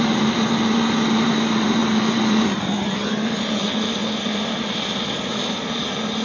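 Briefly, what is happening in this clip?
Copper pressure blowtorch burning: a steady rushing noise with a low hum.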